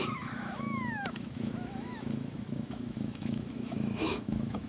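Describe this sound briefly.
Mother cat purring steadily while she nurses her newborn kittens. About five short, high calls that rise and fall are heard through it, mews typical of newborn kittens, along with a few sharp clicks.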